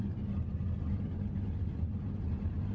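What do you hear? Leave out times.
Several performance cars' engines idling together: a loud, steady low rumble.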